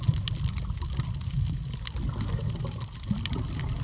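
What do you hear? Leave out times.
Underwater sound picked up by a camera while snorkeling: a steady, muffled low rumble of water moving around the camera, with scattered faint clicks and crackles.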